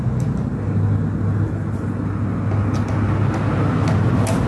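A few light metallic clicks and taps as a screwdriver is worked on the servo motor's mounting bolt, the sharpest one near the end, over a steady low hum.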